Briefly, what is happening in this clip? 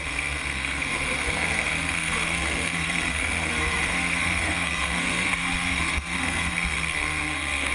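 Dirt bike engine running hard at racing speed, its pitch rising and falling with the throttle.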